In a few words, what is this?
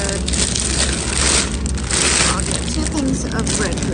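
plastic bag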